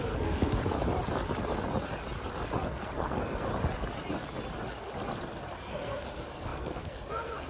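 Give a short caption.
Wind rumbling on the microphone over lake water splashing where fish are feeding at the surface, with people's voices in the background.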